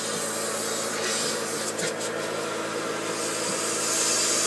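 Small compressed-air gun hissing as it blows loose powder off a powder-bed 3D print inside a depowdering chamber, over a steady machine hum. The hiss grows louder near the end.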